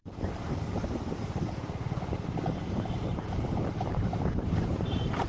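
Motorcycle riding along a street, its engine running with a fast low pulse under wind buffeting the microphone. It cuts in suddenly just after a brief gap near the start.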